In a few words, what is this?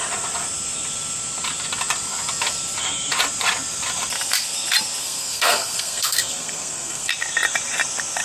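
lantern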